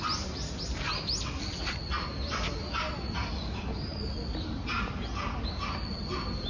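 Newborn giant panda cubs squealing: a quick series of high-pitched squeaks and rising chirps, some held briefly, over a low steady hum.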